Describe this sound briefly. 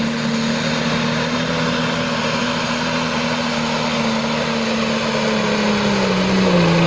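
Turbocharged diesel engine of a John Deere super/pro stock pulling tractor under full load, dragging a weight-transfer sled.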